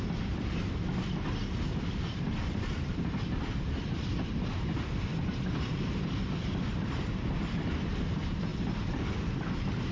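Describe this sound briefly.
A long freight train of four-axle Eaos open wagons rolling past close by: a steady, loud rumble and clatter of steel wheels on the rails and over rail joints.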